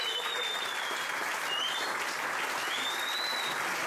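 A room full of people applauding steadily.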